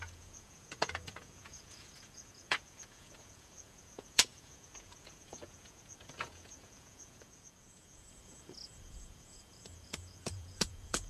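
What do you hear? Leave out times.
Dry wood being broken and chopped with a machete: a few loud single cracks.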